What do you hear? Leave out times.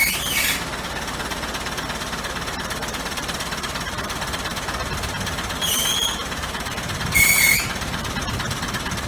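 SAME Mercury 85 tractor's diesel engine running steadily at a distance while it drags a 20-foot steel shipping container over the ground.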